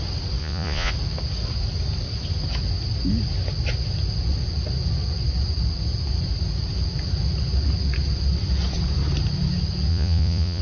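Insects droning steadily at a high pitch over a low steady rumble, with a few sharp clicks.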